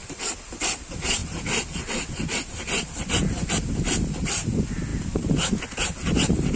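Farrier's hoof rasp filing a horse's hoof in steady back-and-forth strokes, about two a second.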